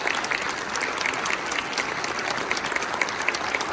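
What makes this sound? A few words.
applause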